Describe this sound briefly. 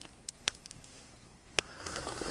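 Small wood campfire crackling with scattered sharp pops.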